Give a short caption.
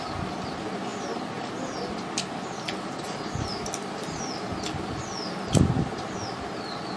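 Close-up eating sounds: fingers working rice on a plate and chewing.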